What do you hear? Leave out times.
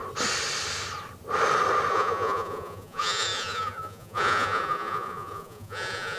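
A man breathing slowly and deeply, alternating inhales and exhales.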